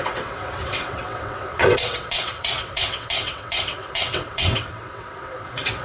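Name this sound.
stove igniter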